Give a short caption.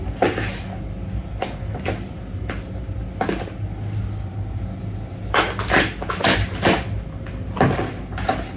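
Raw chicken being stirred together with spices and vegetable oil for a marinade.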